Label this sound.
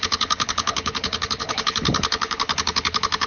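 motorcycle exhaust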